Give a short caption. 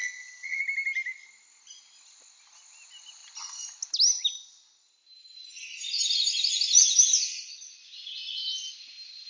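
Rainforest nature ambience.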